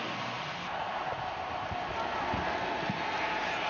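Steady noise from a football stadium crowd, with faint voices in it.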